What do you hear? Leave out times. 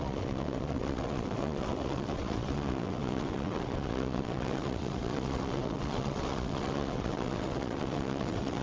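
Waves breaking and washing up a sandy shore, with strong wind rumbling on the microphone.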